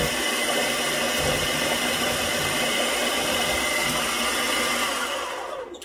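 Milling machine spindle running steadily with a small spot drill in its drill chuck. The sound dies away about six seconds in, leaving a few faint clicks.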